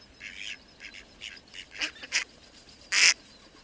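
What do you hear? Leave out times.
Ducks quacking.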